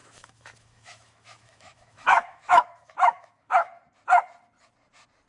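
A small dog barking five times in quick succession, about two barks a second, in play during a tug game with a rope toy. Faint rustling comes before the barks begin about two seconds in.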